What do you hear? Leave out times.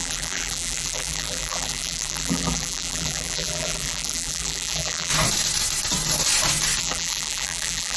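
Rice and scrambled egg frying in a stainless-steel pot, a faint sizzle under irregular scrapes and taps as a slotted spatula pushes rice out of a metal colander and stirs it through.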